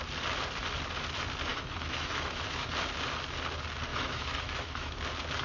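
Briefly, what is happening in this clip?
Heavy rain pelting a moving car's windshield and roof, heard from inside the car as a dense crackling hiss over a steady low rumble of tyres and engine on the wet highway.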